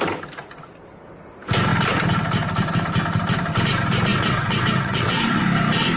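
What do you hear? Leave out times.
A Yamaha RXZ 135's single-cylinder two-stroke engine being started.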